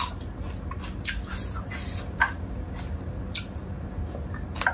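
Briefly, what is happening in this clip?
A person chewing and biting mouthfuls of dry-tossed instant noodles with pork and meatballs, close to the microphone, with many irregular sharp smacks and clicks.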